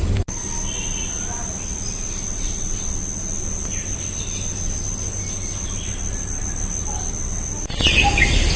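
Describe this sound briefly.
Steady, high-pitched chirring of insects, likely crickets, with a faint regular pulse, over outdoor ambience.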